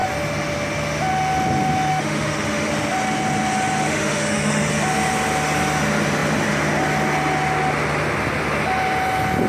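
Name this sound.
level crossing alarm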